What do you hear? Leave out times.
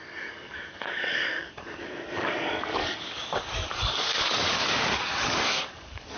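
Rustling and swishing of nylon hammock fabric as it is lifted and pulled into position, with light scuffs.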